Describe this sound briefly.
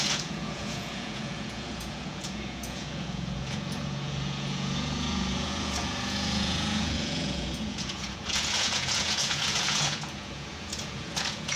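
Kitchen items being handled.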